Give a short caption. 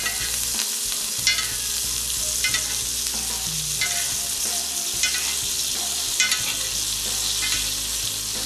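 Ribeye steak sizzling in foaming butter in a cast iron skillet while it is basted with a metal spoon.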